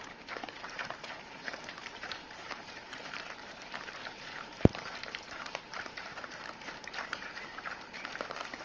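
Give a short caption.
Wild boar and striped piglets crunching and rooting through scattered grain: a faint, steady crackle of chewing and snuffling.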